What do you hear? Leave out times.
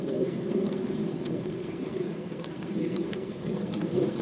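Wild birds calling over a steady low outdoor rumble.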